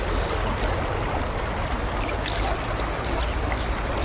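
River water flowing, a steady even rush.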